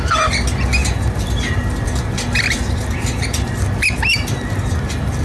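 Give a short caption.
Rainbow lorikeets giving short, scattered chirps and screeches while feeding.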